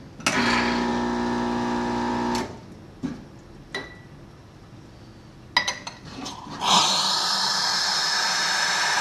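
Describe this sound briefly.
A Quick Mill Andreja Premium espresso machine being worked by hand: a run of clicks, knocks and metal scrapes as the portafilter and tamper are handled, broken by three bursts from the machine.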